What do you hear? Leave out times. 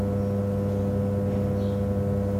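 Microwave oven transformer humming steadily at mains frequency under a heavy short-circuit load, its low-voltage secondary driving high current through a steel spring that heats until the plastic on it smokes.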